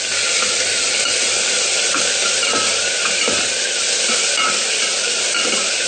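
Onion and garlic sizzling in ghee in a pressure cooker while being stirred with a spatula, which scrapes and clicks against the pot about once a second.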